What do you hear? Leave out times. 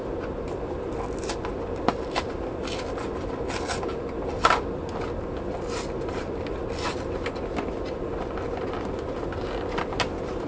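Clicks, rattles and scrapes of plastic parts being handled as an ink cartridge is changed in a large-format HP poster printer, over a steady hum.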